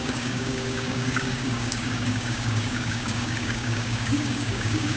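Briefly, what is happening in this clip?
Steady rain falling, an even hiss of rain with a low steady hum underneath.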